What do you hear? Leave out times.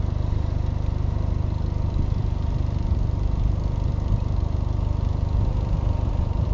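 Steady low mechanical rumble, like an engine running.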